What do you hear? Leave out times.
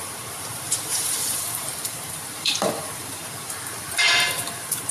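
Batter-coated potato patties deep-frying in hot oil in a kadhai: a steady faint sizzle. It is broken by a few sudden louder sounds.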